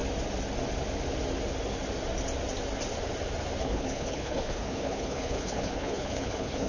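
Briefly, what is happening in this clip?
Steady water-and-motor hum of an aquarium's filtration pump running, with a few short sharp clicks.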